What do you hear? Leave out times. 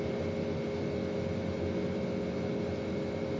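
A steady machine hum with several constant tones over a low noise, unchanging throughout.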